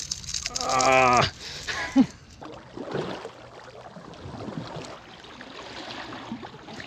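River water sloshing and splashing around a swimmer being towed through the water on a leash. About half a second in there is a short drawn-out voice.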